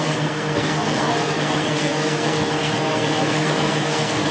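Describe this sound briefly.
Steady machine hum, a constant low drone with a faint hiss over it.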